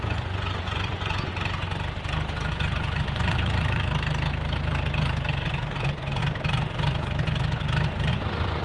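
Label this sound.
tractor engine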